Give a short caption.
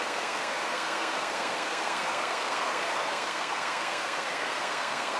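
Water pouring down terraced rock waterfalls into a lagoon: a steady rushing.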